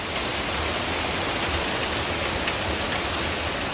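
Heavy rain pouring down steadily, an even dense hiss with a few faint sharp ticks.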